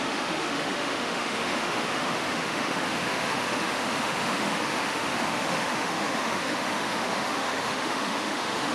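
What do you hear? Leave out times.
Steady rushing noise of running water, even and unbroken throughout.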